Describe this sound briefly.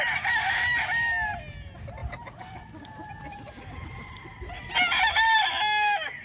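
Gamefowl roosters crowing in two loud bouts.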